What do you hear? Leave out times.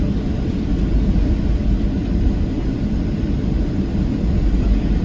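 Steady low cabin rumble of a Boeing 737-700 on the ground as it moves off for departure.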